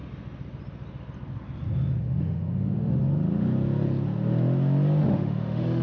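Mercedes-AMG C63 S Coupé's 4.0-litre M177 twin-turbo V8 running steadily at first, then accelerating hard from about one and a half seconds in, the engine note climbing in pitch. It gives a short crack at an upshift a little before five and a half seconds in, with the exhaust flaps open in Sport Plus.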